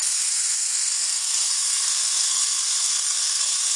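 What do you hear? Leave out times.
Compressed air hissing steadily out of a nozzle and venturi T-piece onto a small spinning plastic fan blade.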